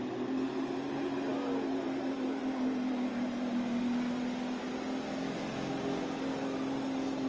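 Semi truck's diesel engine running flat out as it drags a weight sled, a steady heavy drone with a high whistle held over it.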